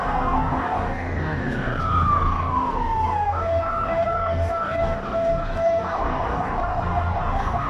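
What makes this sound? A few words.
siren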